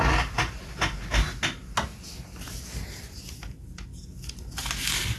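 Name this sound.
model handling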